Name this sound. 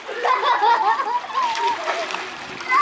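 splashing water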